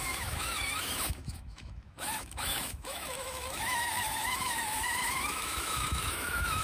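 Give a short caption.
Traxxas TRX-4 Sport RC crawler on Deep Terrain Traxx track units driving over snow banks: the electric motor and gears whine, rising and falling in pitch with the throttle, over the rough rumble of the tracks. The sound breaks off briefly several times.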